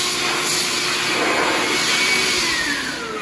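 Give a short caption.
Hose-type dog grooming force dryer blowing air steadily through its nozzle, with a high motor whine.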